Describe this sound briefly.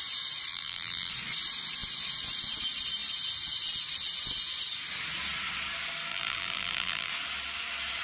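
Flour mill machinery running with a steady, high-pitched mechanical whine.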